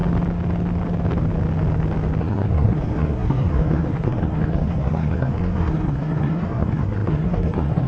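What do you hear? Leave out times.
Electric motor and pusher propeller of an E-flite Opterra flying wing droning steadily in flight, with wind rushing over the onboard microphone.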